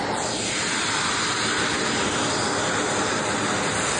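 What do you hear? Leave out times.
Scattered clicks and knocks of handling.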